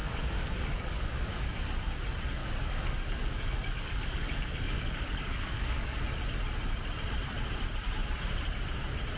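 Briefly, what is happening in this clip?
Diesel engines of parked decorated art trucks (dekotora) idling, a steady low rumble.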